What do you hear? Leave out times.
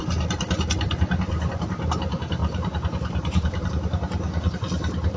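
Low, unsteady rumble of wind buffeting the microphone, with faint ticking of small water movement over it.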